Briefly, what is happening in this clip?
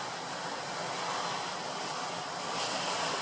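Heavy storm surf breaking on a rocky shore in strong wind: a steady rush of breaking waves that swells as bigger waves come in.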